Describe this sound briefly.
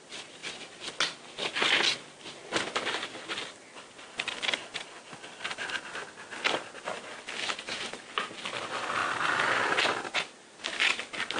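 Felt-tip permanent marker scratching across paper in short irregular strokes as the outline is inked, with rustling of the sheet and a few sharp clicks.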